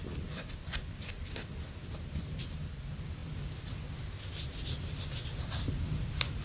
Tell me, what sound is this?
Sound effects > Human sounds and actions
I recorded myself itching my neck with my nails - Quality: bit of clothing rustling.
fingernail, fingernails, itch, itching, nails, neck, scratch, scratching, skin, touch